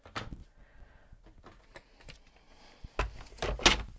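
Small clicks and light handling of paper on a tabletop, then a plastic paper trimmer set down and pushed into place, giving two heavier knocks near the end.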